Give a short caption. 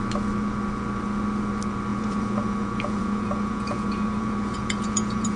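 Steady low room hum with scattered faint ticks and clinks from a glass Erlenmeyer flask of sample being swirled under a buret tip during an EDTA titration.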